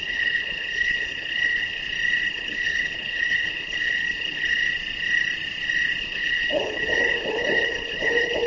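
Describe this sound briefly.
Night ambience.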